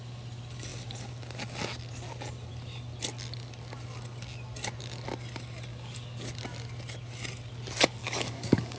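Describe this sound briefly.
Hand digging tool scraping and digging into garden soil while seedlings are set out, with scattered irregular clicks, scrapes and crinkles.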